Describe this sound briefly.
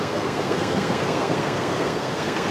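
Rocky mountain stream rushing over boulders in a steady, loud rush of water.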